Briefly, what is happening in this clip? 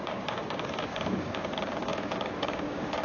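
A motor engine running steadily with a fast, irregular clattering rattle over it.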